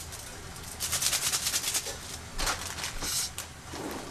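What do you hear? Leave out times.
Plastic instant-noodle packets crinkling as they are handled and opened, over the steady low rumble of a gas burner.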